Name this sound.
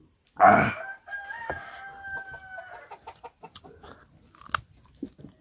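rooster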